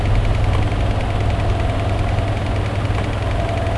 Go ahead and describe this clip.
fan far near
Raw sound of an electric home fan in two takes, far and near the fan. Captured in a middle size living room (some reverb) with zoom H4n. Normalized/render in Reaper.
air, fan, ventilator